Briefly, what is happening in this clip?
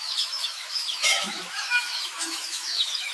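Birds chirping continuously, many short high calls overlapping.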